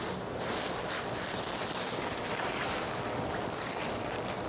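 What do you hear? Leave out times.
Rustling of cloth and plastic-like sheeting as towels, washcloths and a large sheet are unfolded and handled, with scattered small knocks and steps.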